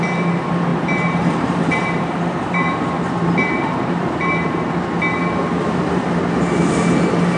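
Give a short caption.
NJ Transit Multilevel double-deck coaches rolling past as an ALP-46-hauled train pulls into the station.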